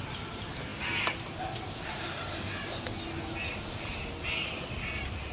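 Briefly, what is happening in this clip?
Crows cawing repeatedly in short calls, over soft eating sounds: small clicks of fingers working rice and fish on plates, and chewing.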